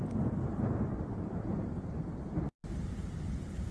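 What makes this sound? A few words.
thunderstorm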